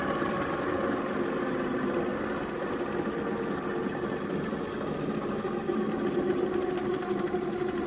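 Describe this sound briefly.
Flywheel and DC generator rig spinning down under load: a whine of several tones falling slowly in pitch and fading as the 10 kg flywheel loses speed, its stored energy drained by six LED bulbs that dim and go out.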